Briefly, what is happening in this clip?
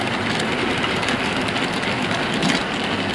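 Model GWR 16XX pannier tank locomotive running with a train of four-wheeled goods wagons.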